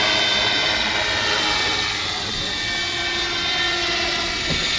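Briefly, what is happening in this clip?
Large five-blade radio-controlled helicopter in flight.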